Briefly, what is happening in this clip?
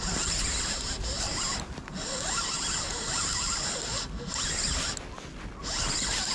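Daiwa Fuego 3000D-C spinning reel cranked in spurts as a lure is retrieved.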